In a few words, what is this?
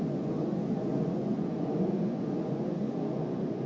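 rumble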